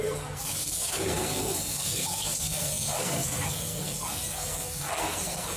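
Tap water running into a wash basin as soapy hands are rinsed under it: a steady hiss that starts about half a second in.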